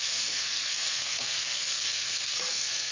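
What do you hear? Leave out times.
Vegetables sizzling in a smoking-hot oiled frying pan as a wooden spatula keeps stirring and tossing them: a steady, even frying hiss.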